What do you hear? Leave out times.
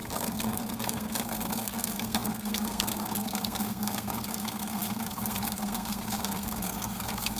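Water gushing from a pipe into a plastic trough, splashing steadily as it fills, over a steady low hum.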